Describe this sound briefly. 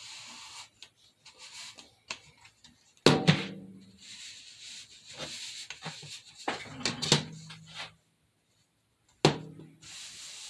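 Crafting handling sounds at a tabletop: rubbing and scraping as a painted metal can and a round craft board are handled.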